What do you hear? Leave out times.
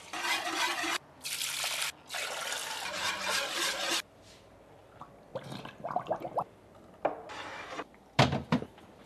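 Kitchen preparation sounds: scattered knocks and clatter of a stockpot and utensils.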